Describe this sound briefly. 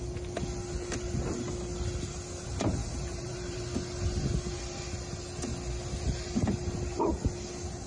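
Scattered clicks and knocks as a red plastic gas can and a black aluminium fuel-can bracket with a rubber strap are handled and fitted.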